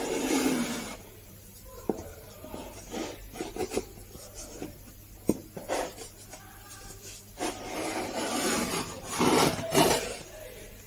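Hand scraping and rubbing on wood, in two longer stretches with a few sharp clicks and knocks between them.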